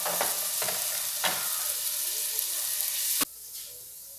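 Minced garlic and salt sizzling in hot lard in an aluminium pot, with a couple of sharp knocks of a wooden spoon against the pot. The sizzle cuts off suddenly about three and a half seconds in, leaving it much quieter.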